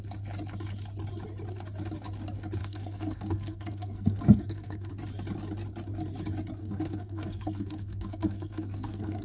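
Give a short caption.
Wire whisk beating pancake batter in a stainless steel bowl.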